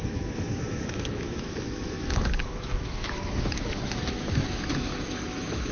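Wind buffeting the microphone in a steady low rumble, with a short burst of clicks and knocks from rod and reel handling about two seconds in and a single knock a couple of seconds later.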